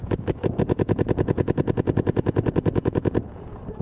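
Paintball marker firing a rapid, even stream of shots, about ten a second, for roughly three seconds. A few more shots follow just before the end after a brief pause.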